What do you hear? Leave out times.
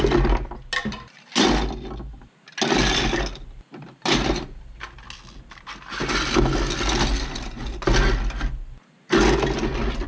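Hard plastic 3D-printed parts clattering and scraping on a wooden workbench as they are set down and piled up, in a run of irregular bursts with short gaps.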